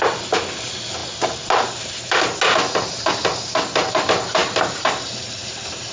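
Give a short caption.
Ground chuck and onions sizzling in a frying pan while a utensil breaks up the meat, tapping and scraping against the pan.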